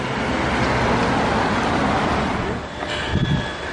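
Street traffic noise: an even rush like a passing car that swells slightly and fades about three seconds in, followed by a brief low thump near the end.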